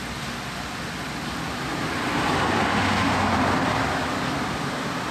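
Steady background hiss and hum, with a rushing noise that swells and fades over about four seconds, loudest in the middle: a vehicle going past.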